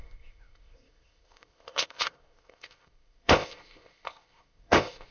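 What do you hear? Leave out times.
Three bolt-action rifle shots at a range.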